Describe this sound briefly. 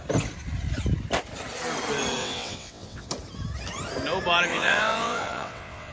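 Traxxas Revo 2.0 electric RC truck driving on asphalt: its electric motor whines up and down in pitch as it speeds up and slows.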